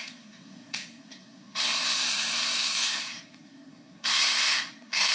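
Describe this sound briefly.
Teccpo 4V Max cordless screwdriver's small motor whirring in bursts, running free.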